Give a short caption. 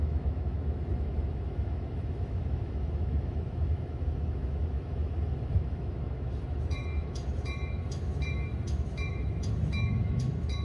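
Metra commuter train of bi-level cars rolling past with a steady low rumble.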